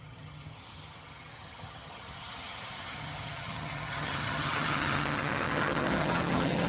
Sound effects > Vehicles
Car passing by in stereo from left to right.